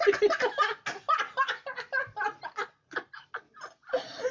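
Two boys laughing hard together in quick, breathy bursts, easing off for about a second past the midpoint before picking up again.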